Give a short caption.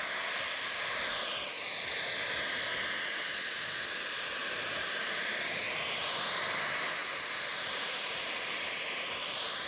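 Miniature turbine engine of a radio-controlled model jet running at high power through fly-bys and a vertical climb. It makes a loud, steady jet hiss whose tone sweeps up and down several times as the plane moves past and away.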